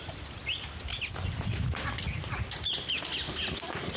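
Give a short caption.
Birds calling.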